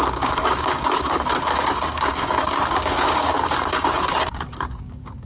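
A straw stirring ice in a plastic cup of iced coffee: rapid rattling and clicking that stops suddenly near the end.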